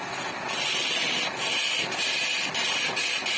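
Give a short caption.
Wood lathe spinning a wooden sofa leg while a hand-held chisel cuts into it: a scraping hiss that swells and drops back as the tool is pressed to the wood and eased off.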